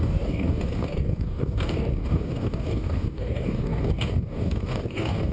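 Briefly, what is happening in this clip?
Mountain bike (Kona Stinky Dee-lux) bombing down a dirt singletrack, heard through a helmet-mounted GoPro HD: a loud, steady rumble of wind and tyres on the trail, with scattered knocks as the bike rattles over bumps.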